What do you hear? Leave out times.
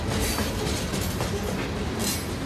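Freight train passing close by.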